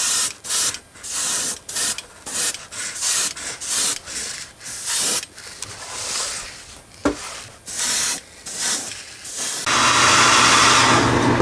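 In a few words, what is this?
airbrush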